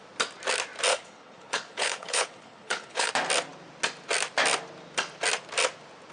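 Nerf Zombie Strike Scavenger, a spring-powered lever-action blaster, being cycled and fired over and over: sharp plastic clacks of the lever priming and the shots, in quick pairs and threes, about one shot a second.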